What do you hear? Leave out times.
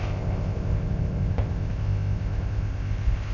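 Engines of a line of vintage vehicles on a cobbled lane: an old tractor's engine chugging as it drives past.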